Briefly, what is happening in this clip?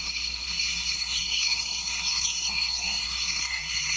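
A chorus of frogs: many short, repeated chirps over a steady high trill.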